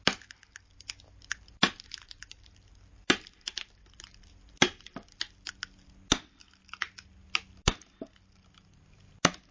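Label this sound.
sledgehammer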